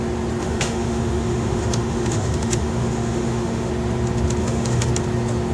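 Laptop keyboard keystrokes: a few scattered taps, then a quick run of keys a little past the middle. A steady low hum runs underneath.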